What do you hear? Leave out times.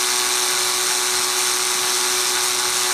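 Electric drill with a 1/8-inch bit running slowly, a steady whine, as it bores into the plastic case of a DBPower T20 projector.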